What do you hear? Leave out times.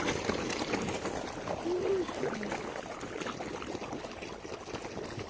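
Steady splashing and trickling of river water stirred by a dense shoal of mahseer fish feeding at the surface.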